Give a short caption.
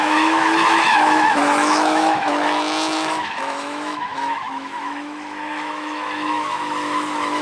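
BMW E36 sedan drifting: its engine is held at high revs, rising and dipping a little, while the tyres squeal and skid.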